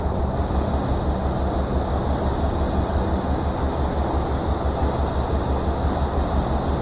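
Tugboat's diesel engines working as it pushes against a ship's hull: a steady low rumble with a fast, even throb, under a constant hiss.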